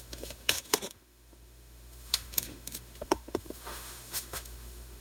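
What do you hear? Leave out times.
Furnace blower motor, just fitted with a new run capacitor, humming steadily.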